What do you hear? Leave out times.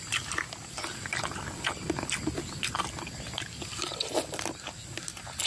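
A man biting and chewing cold mixed chicken feet in hot and sour sauce: a continuous run of irregular short mouth smacks and clicks.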